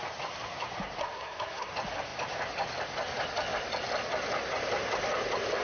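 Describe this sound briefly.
Steam locomotive hauling a train of coaches past, its rapid exhaust beats growing louder as it approaches.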